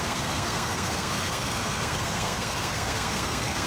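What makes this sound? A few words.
waterfall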